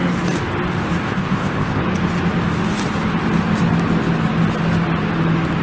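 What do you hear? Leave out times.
Grass and clay soil rustling and crackling as sod is laid back over a trench and pressed down by hand, over a steady background hiss with a faint low hum.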